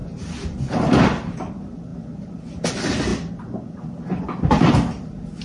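Kitchen refrigerator door being opened and shut while a mixing bowl is put inside: a sharp knock about half a second in, then two softer knocks and shuffles later.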